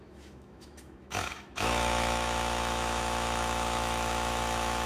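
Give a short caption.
Hart hand-held cordless air compressor running steadily as it inflates a flat ball through an inflation needle.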